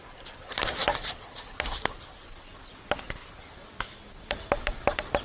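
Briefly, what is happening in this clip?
A series of sharp clicks or taps.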